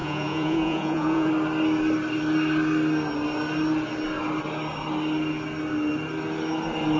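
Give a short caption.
Upright vacuum cleaner running steadily as it is pushed over wall-to-wall carpet, pulling up dry soil in a pre-vacuum pass. Its motor hum wavers slightly in pitch and loudness over a rushing airflow hiss.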